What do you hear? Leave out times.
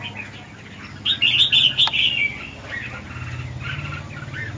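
Red-whiskered bulbuls giving short, sharp chirps again and again while squabbling over food, with fluttering wings.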